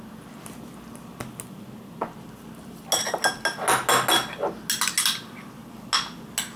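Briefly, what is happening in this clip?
Metal cutlery clinking against dishes in sharp, ringing clinks.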